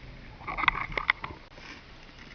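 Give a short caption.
Underwater ambience heard through a camera's waterproof housing.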